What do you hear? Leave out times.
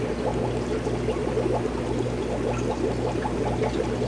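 Green plastic three-arm fidget spinner spinning in the hand as it is flicked, its bearing giving a faint, dense crackling rattle. A steady low hum runs underneath.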